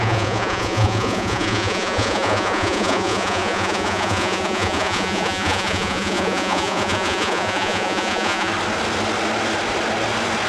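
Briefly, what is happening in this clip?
Airbus A400M's four TP400 turboprop engines and eight-bladed propellers during the landing roll.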